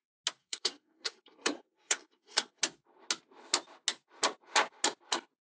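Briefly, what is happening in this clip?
Small magnetic balls snapping together with sharp clicks as they are fitted into place by hand.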